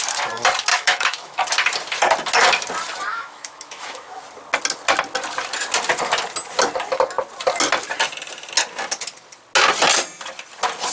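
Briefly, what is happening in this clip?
VW Corrado's wiring harness being worked loose and pulled through the engine bay: plastic connectors and wire loom clattering and clicking against the metal body in irregular bursts.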